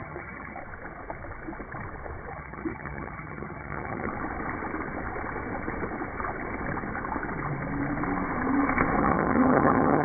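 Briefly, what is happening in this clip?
Slowed-down slow-motion audio: a deep, steady rushing wash of water splashing on a plastic water slide.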